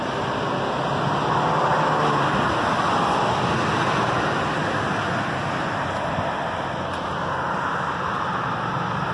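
Steady city road-traffic noise, swelling as a vehicle passes about two seconds in.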